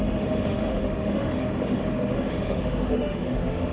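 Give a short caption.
SkyTrain car running along the elevated guideway, heard from on board: a steady whine from its linear induction motor over the constant rumble of the wheels.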